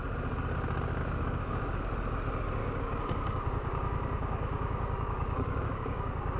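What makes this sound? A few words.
motorcycle engine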